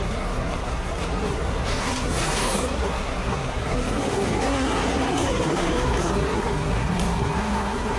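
Steady rumble of motor-vehicle or road-traffic noise, with a few faint clicks.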